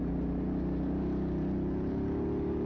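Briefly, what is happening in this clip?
ATV engine running under way, its speed rising and falling as the throttle is worked.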